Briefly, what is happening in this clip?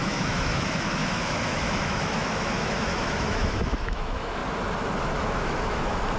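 Hot natural geyser blasting steam and spray in a steady, loud rush.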